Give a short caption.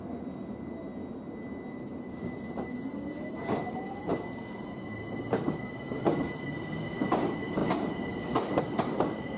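London Overground Class 378 Electrostar electric train pulling out and gathering speed.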